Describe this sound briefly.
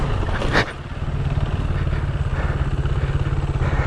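KTM 390 Adventure's single-cylinder engine running steadily as the bike is ridden.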